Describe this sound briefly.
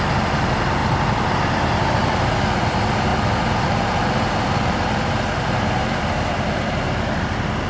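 Diesel engines of heavy machinery running steadily under load.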